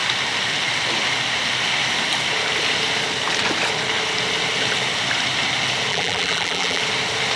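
Steady splashing of a pond's spray fountain, an even rushing of falling water, with a faint steady hum joining about two and a half seconds in.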